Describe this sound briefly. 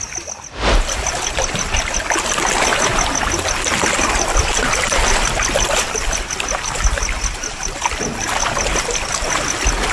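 Lake water lapping and splashing at the shore, with an uneven low rumble and a steady, fast-pulsing high trill like night insects.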